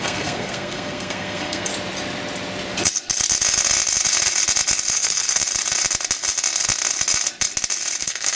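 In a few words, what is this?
welder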